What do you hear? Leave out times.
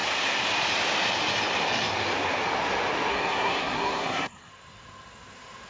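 Electric locomotive and a long rake of grain hopper wagons passing close by.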